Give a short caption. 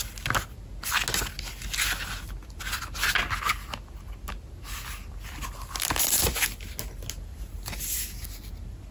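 Hands handling Traveler's Notebook paper inserts and a leather notebook cover: pages turning and paper rustling in irregular bursts, with a few sharp taps.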